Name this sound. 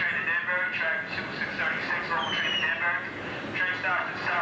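train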